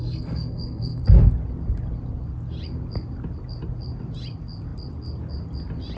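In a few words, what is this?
insect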